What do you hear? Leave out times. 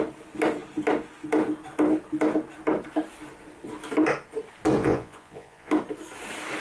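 Homemade wooden bar clamps being tightened across glued boards.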